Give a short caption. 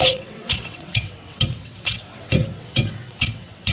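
Wooden pestle pounding onion, garlic, ginger and green chillies in a clay kunda (mortar).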